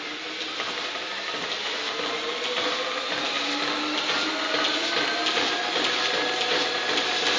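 Beaudry No. 11 power hammer's belt drive spinning up: a whine that rises slowly in pitch and grows louder over several seconds, with light mechanical ticking and rattling.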